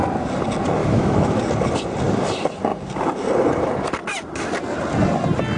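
Skateboard wheels rolling and carving on smooth concrete, a continuous rough rumble broken by a few sharp clacks of the board hitting the concrete, the loudest around the middle.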